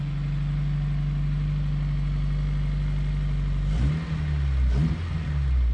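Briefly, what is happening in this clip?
Honda S2000's freshly rebuilt F20C2 2.0-litre four-cylinder engine idling on its first run after the rebuild.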